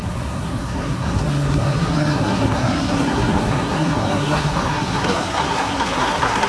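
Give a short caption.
Diesel engine of a double-decker bus moving off and driving slowly past at close range, a steady low engine note that fades as it goes by.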